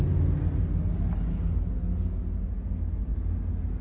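A 2001 Mercedes ML320's six-cylinder engine idling: a steady, low rumble with no change in speed.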